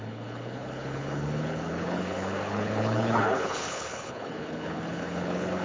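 Mercedes CLA250's turbocharged 2.0-litre four-cylinder engine accelerating, its note rising for a few seconds. About three and a half seconds in, the throttle closes and the aftermarket Forge blow-off valve vents its boost in a loud hiss lasting about a second. The engine then runs steadily at a lower pitch.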